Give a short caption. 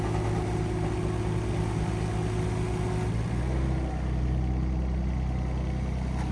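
2021 Takeuchi TB216 mini excavator's diesel engine running steadily while the machine is driven and works its arm and blade; the engine note shifts a few times as it goes.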